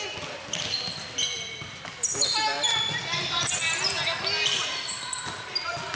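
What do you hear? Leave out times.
Basketball game in a large echoing gym: players' and spectators' voices, a ball bouncing and short knocks.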